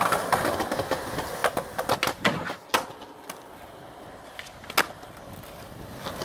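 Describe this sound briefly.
Skateboard wheels rolling on pavement, broken by repeated sharp snaps and clacks as the board is popped and lands on tricks.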